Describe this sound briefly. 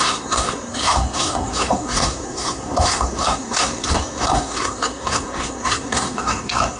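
Wooden spatula stirring raw peanuts with sugar and water in an aluminium pot.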